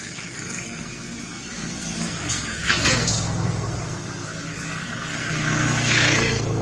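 A motor vehicle engine running, its low hum swelling twice, with bursts of hiss.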